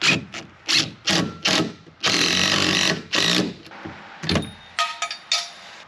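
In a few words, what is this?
power drill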